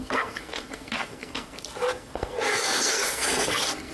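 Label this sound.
spoon and bowl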